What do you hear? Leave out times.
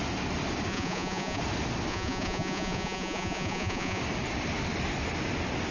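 Whitewater rapids of the Mekong at Somphamit Falls rushing between rock ledges: a steady, unbroken rush of water.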